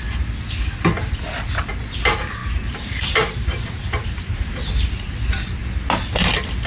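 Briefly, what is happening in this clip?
Scattered small clicks and knocks of hardwood pieces and small hardware being handled by hand, irregular rather than a steady hammering.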